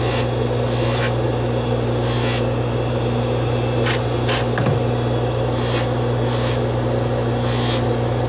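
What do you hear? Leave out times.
Bench polishing motor starting up and running steadily, a constant hum with a rushing friction sound as a hollow gold bangle is held against the spinning buffing wheel.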